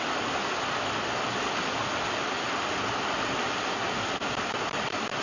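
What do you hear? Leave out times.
River water rushing steadily, an even hiss with no let-up.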